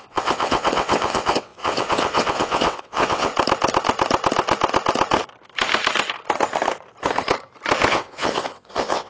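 Battery-powered toy water-bead (gel ball) guns firing on full auto. A fast, machine-gun-like rattle of about a dozen shots a second comes in bursts of one to two seconds with short pauses between.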